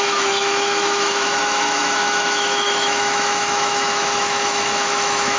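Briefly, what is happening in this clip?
Bosch 1617 router, mounted upside down in a router table, running with an upcut spiral bit while cutting box joints: a loud, steady high-speed whine over a broad rushing hiss.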